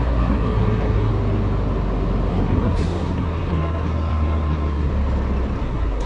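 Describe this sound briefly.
Caterpillar diesel engine of a 1984 Peterbilt 362 cabover semi truck running on the road, through straight stacks.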